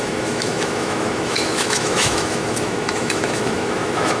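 6-32 screws being tightened by hand with a hex driver: faint, scattered small clicks and ticks of the driver and metal parts.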